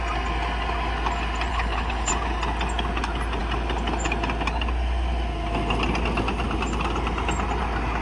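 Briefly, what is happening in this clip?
Small Mitsubishi crawler bulldozer's diesel engine running steadily under load as the dozer pushes loose soil.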